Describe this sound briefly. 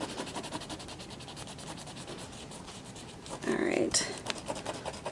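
Pen tip scratching over tracing paper in quick short strokes as drawings are traced over for transfer, faint.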